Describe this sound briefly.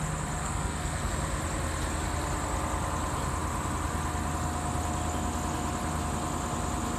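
Claas Lexion 760 combine harvester's Mercedes-Benz V8 diesel engine running steadily, heard up close.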